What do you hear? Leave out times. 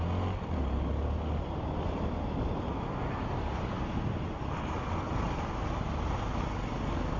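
Police motorcycle riding through traffic, its engine and road noise running steadily.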